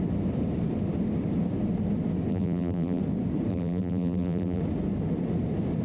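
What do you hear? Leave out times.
Cabin noise inside an Airbus A320 taxiing: a steady low rumble from the jet engines at taxi power and the rolling gear, with no rise in thrust.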